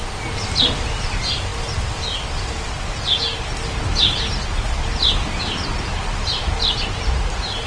Tollos, Murcia, Spain - thunder and rain
Afternoon thunderstorm. the cars honk on their way uphill to warn hikers.
6 July 2019